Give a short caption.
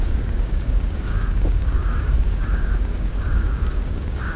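A crow cawing over and over.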